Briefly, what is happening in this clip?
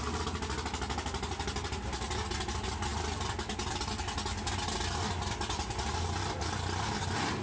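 Fox-body Ford Mustang drag car's engine idling loudly and steadily.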